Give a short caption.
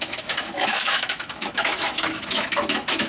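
Crunching and scraping in snow with many sharp clicks and crackles: a hound's paws in the snow and the orange plastic snow shovel it carries, knocking and dragging.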